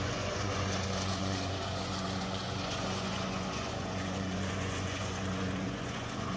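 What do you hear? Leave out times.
Cub Cadet LT1018 riding lawn mower running steadily at working speed while mowing and collecting leaves.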